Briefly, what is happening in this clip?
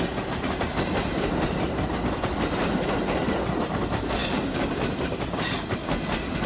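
VIA Rail GE P42DC diesel locomotive approaching and sounding its horn.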